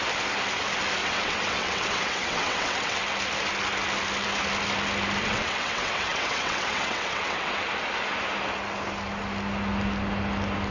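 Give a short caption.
Several pyrotechnic ground fountains burning at once, with a loud, steady spray hiss.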